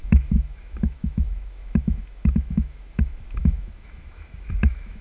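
Footsteps of someone moving quickly across a concrete floor strewn with rubble: a run of irregular low thuds, often paired, some with a light scraping click.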